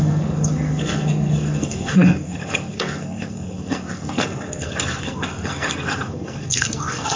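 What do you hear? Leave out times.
Chewing and small wet mouth clicks of someone eating rice and boiled eggplant by hand.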